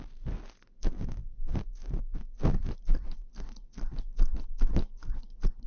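Ear pick scraping and rubbing inside the ear of a KU100 binaural dummy head, close to the microphones. It comes in quick, irregular scratchy strokes, with a brief pause about half a second in, and stops shortly before the end.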